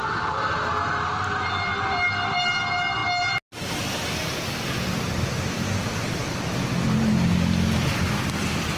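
An emergency vehicle's siren wailing over street traffic, cut off abruptly about three seconds in. Then steady city traffic noise with a low engine rumble.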